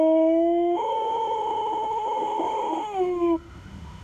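Husky howling: one long howl that rises slowly in pitch, turns rougher and fuller about a second in, then slides down and breaks off shortly before the end.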